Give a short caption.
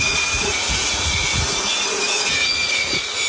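Wire-feed (MIG) welding arc crackling in two runs, each cut off abruptly.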